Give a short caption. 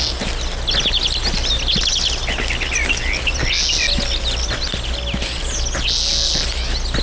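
Forest birdsong.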